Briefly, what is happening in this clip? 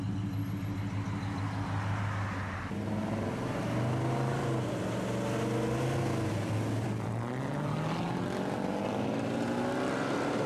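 A classic car's engine running at low, steady revs as it rolls past.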